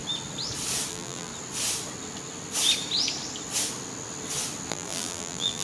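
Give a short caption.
Outdoor ambience with a steady high-pitched insect trill and, several times, short rising bird chirps.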